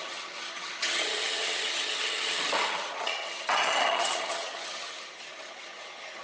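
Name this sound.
hand tool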